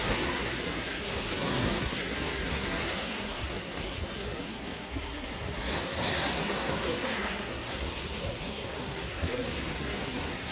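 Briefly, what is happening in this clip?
Ocean surf breaking and washing up the beach, swelling a few times, with wind rumbling on the microphone.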